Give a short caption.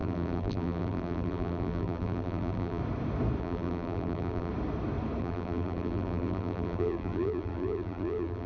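Steady drone of an ATR 72-600's turboprop engines and propellers, heard inside the cockpit on approach.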